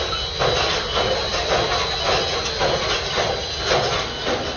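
Steady foundry machinery running: a loud rumble with a faint high whine and a rough, grinding pulse a little under twice a second.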